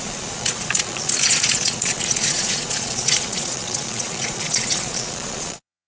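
Liquid candle wax trickling and splashing from a metal pouring pitcher into wax pie crusts in foil tins, over a steady low hum. The sound cuts off abruptly near the end.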